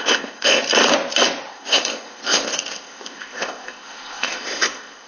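An old coffee container with coffee beans in it being handled and checked: a run of short rasping scrapes and rattles, busiest in the first half, then a few light clicks and knocks.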